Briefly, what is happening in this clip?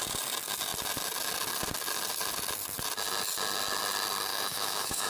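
High-voltage argon plasma discharge in a homemade ion drive with a ring of magnets, fed by a microwave oven transformer at 2200 volts through a 10 kV DC rectifier. It makes a loud, steady hiss broken by irregular crackling clicks: the "ratchet sound" of the ionised gas discharging from the copper-tube capacitor.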